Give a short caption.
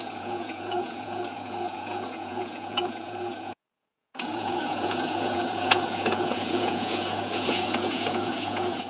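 SilverCrest SBB 850 D1 bread maker kneading dough: its motor hums steadily while the paddle turns the dough ball, with regular soft knocking throughout.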